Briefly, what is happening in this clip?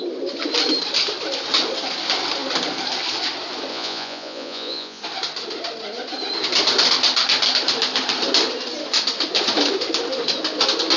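A loft full of desi high-flyer pigeons cooing together in a steady low chorus, with bursts of rustling and a few thin high chirps mixed in.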